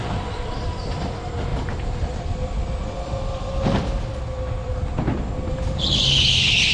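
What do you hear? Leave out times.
Electric go-kart driven hard, heard from on board.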